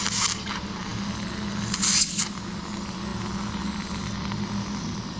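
Surgical suction tip drawing fluid from an open wound in two short hissing bursts about two seconds apart, over a steady low hum.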